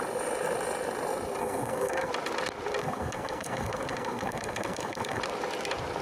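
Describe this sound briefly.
A steady low hiss with scattered sharp clicks and ticks.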